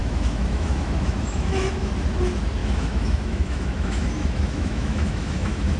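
Freight train's covered hopper cars rolling past: a steady heavy rumble of steel wheels on rail with scattered clicks, and a short louder rattle about one and a half seconds in.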